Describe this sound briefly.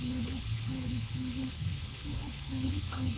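Chicken pieces sizzling steadily as they brown in a pot, with a low tune of short notes running underneath.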